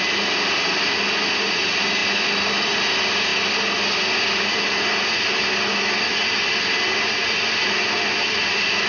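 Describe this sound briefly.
Home-made band saw driven by a 4 kW spindle, running steadily with a constant whine as its rusty blade cuts through a block of reclaimed polystyrene.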